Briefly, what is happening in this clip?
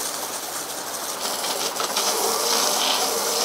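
Pressure washer spraying water onto freshly sawn poplar slabs: a steady hissing spray that rises and falls as the wand sweeps across the wood.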